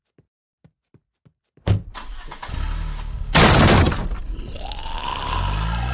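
Footsteps click on a hard floor about three times a second, then stop. A sudden loud crash follows about one and a half seconds in, with breaking and shattering glass peaking about three and a half seconds in as glass doors are smashed open, then a low steady hum near the end.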